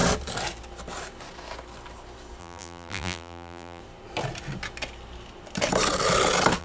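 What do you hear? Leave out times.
A plastic scraper scraping and chipping thick frost off the walls of a freezer compartment, with crunching frost chunks dropping into a plastic bowl. It comes in irregular bursts.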